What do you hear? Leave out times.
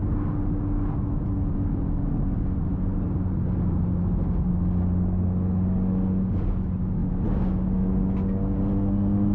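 Nissan S13's turbocharged SR20DET four-cylinder engine running under way, heard from inside the cabin. Its pitch sinks slowly.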